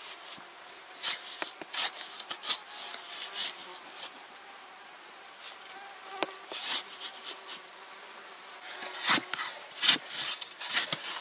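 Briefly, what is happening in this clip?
Short-handled shovel jabbing and scraping into sandy soil while a narrow post hole is dug.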